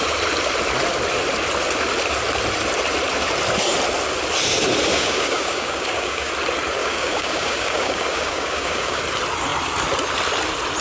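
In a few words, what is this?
fish splashing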